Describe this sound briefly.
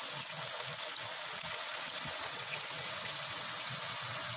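Raw potato slices deep-frying in hot oil in a kadhai, a steady sizzle as moisture bubbles out of slices that are still raw inside.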